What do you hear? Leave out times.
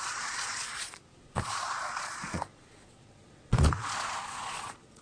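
A small cylinder rolled over fabric on Reflectix to press it onto the sprayed adhesive.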